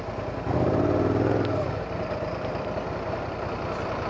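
Suzuki SV650's V-twin engine running at idle in slow city traffic. About a second in, a louder engine rumble from nearby traffic swells for about a second, then fades.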